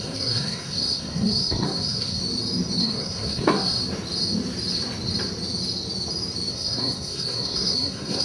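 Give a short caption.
Crickets chirping in a steady, even pulse, with a few faint knocks now and then.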